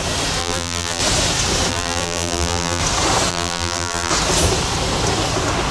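Steady rumbling wash of rain and wet-road noise while moving along a flooded street. Near the end a car passes close, its tyres splashing through the standing water.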